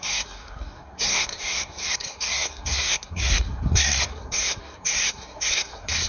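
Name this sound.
rubbing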